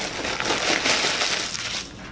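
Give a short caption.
A few brief clacks as a flip scoreboard card is turned over.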